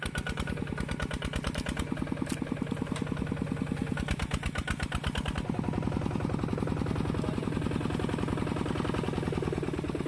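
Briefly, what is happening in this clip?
Two-wheel walking tractor's single-cylinder diesel engine running hard with a fast, even firing beat while the machine is bogged in mud.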